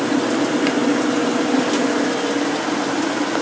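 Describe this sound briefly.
American Pacemaker geared-head engine lathe running with a steady, quiet whir of its gearing, freshly oiled after arriving with too little oil.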